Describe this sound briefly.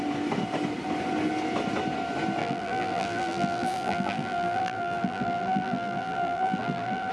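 Japanese level-crossing alarm bell ringing in a rapid, steady repeating ding while a red Meitetsu electric train passes close by with a dense rumble and wheel clatter.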